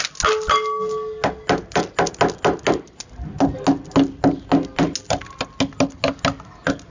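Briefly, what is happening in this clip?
Ice being cracked and chipped off a frozen small motorcycle engine and frame with a metal hand tool: rapid runs of sharp cracks, taps and snaps.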